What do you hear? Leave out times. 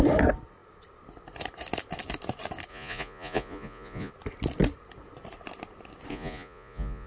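Trading cards handled with a few light taps.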